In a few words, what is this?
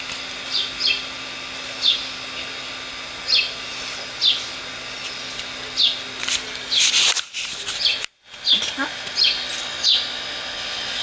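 bird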